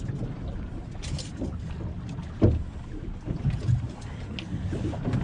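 Sportfishing boat at sea: a steady low rumble of boat and water, with scattered knocks on deck and one sharp knock about two and a half seconds in.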